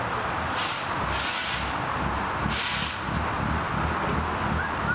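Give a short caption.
Forklift engine running as the forklift drives slowly forward carrying a heavy wooden crate.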